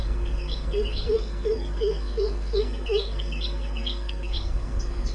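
Small birds chirping in rapid, repeated high notes, with a lower call repeated about three times a second for a couple of seconds, about a second in.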